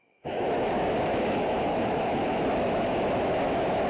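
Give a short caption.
Hot air balloon's propane burner firing.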